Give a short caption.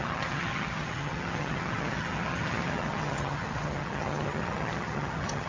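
Outdoor road-traffic noise.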